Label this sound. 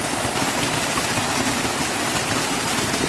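stream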